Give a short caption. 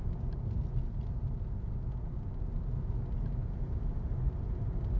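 Car driving, heard from inside the cabin: a steady low rumble of engine and tyres on the road.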